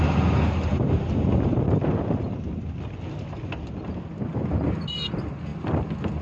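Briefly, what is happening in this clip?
An MSRTC Ashok Leyland ordinary bus running along the road, heard from inside: a steady diesel engine hum with road and window noise, and voices mixed in.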